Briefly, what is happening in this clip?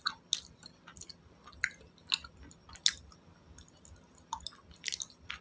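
A person chewing raw green salad vegetables close to the microphone.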